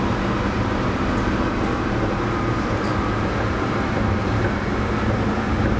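Electric tram running along open track, heard from inside the car: a steady rolling noise with a constant hum.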